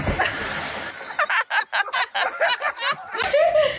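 Water splashing as a man runs onto a floating foam water mat, followed by a fast burst of laughter.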